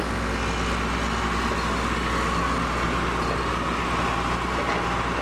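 Diesel engine of a Liebherr 902 wheeled excavator running steadily while it digs.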